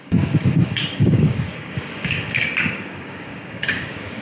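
Plastic TV remote handled in the hands: a cluster of dull knocks and rubbing in the first second and a half, then about five short sharp clicks.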